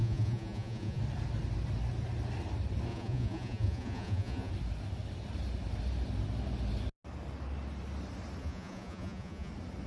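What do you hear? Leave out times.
Water spraying from a hose spray gun onto a car's body and glass: a steady hiss.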